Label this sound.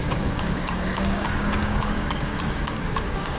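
horse hooves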